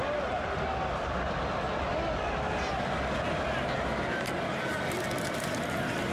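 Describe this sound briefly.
Football stadium crowd noise: a steady roar of many voices talking and shouting at once.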